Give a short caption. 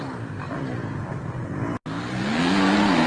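Enduro motorcycle engines revving hard on a dirt trail, their pitch repeatedly climbing and dropping with throttle and gear changes.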